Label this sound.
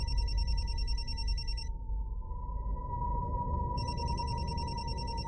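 phone ringtone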